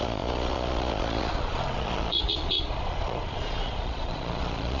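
Motorcycle engine running steadily under way. About two seconds in, three quick horn beeps sound.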